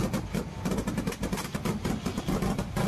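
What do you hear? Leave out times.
Vedikettu fireworks barrage.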